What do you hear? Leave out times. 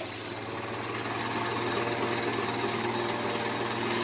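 Tractor-driven silage cutter chopping green corn stalks, with the Fiat 480 tractor's diesel engine running steadily. Its pitch sags and recovers several times as bundles of stalks are fed in, and a rushing, clattering noise comes from the cutter blowing out the chopped fodder.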